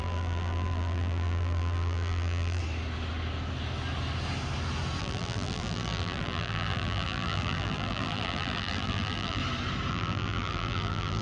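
GO Transit F59PH diesel locomotive running close by with a steady, loud low engine drone. A rushing hiss builds over it from about five seconds in.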